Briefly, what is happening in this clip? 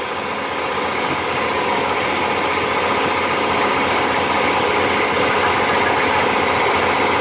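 Motorboat engine running steadily at speed, with the rush of the wake churning alongside the hull.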